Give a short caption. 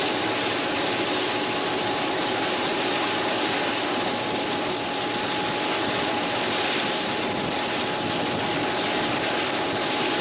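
Steam-hauled passenger train running at speed, heard from an open carriage window: a loud, steady rush of wind and wheel noise, with a thin steady high tone running through most of it.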